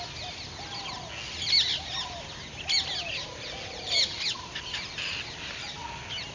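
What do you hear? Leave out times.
Birds chirping and calling by a lake.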